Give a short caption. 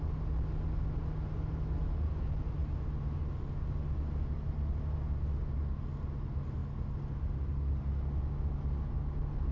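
Mercedes-Benz 200 E W124's M102 inline four-cylinder engine running steadily at autobahn speed, heard from inside the cabin with tyre and wind noise.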